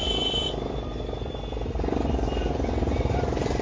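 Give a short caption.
Loud traffic din of trucks and motorcycles crawling through a packed road: engines running, voices in the crowd, and a high steady tone that starts and stops several times.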